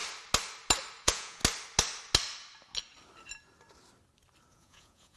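A steel hand tool striking metal on an engine block: about ten sharp metallic strikes in an even rhythm, nearly three a second, each ringing briefly, then two fainter clicks a little past halfway.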